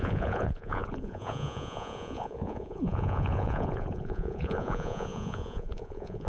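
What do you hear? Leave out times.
Scuba diver breathing through a regulator underwater: a hissing inhale.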